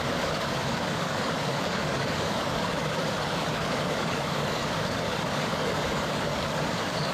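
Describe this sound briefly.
Steady rushing of a clear mountain stream, an even wash of running water with no change in level.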